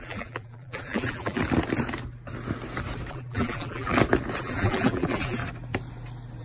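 Crumpled newspaper packing rustling and crinkling as it is pulled away to unwrap a ceramic mug. It comes in irregular bursts with short pauses and dies down near the end.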